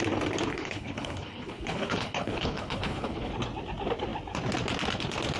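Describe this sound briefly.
Domestic pigeons cooing low.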